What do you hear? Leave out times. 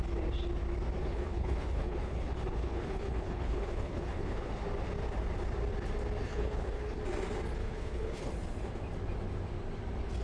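Hawker Siddeley/UTDC H6 subway car heard from inside while running through the tunnel.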